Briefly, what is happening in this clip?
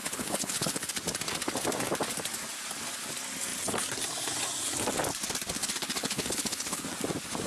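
Footsteps crunching over beach pebbles: a dense, rapid run of clicks and crackles.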